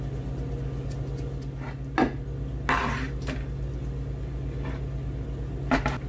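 Kitchenware clattering: a sharp knock, then a knock with a short rattling clatter, and near the end a quick double knock, over a steady low hum.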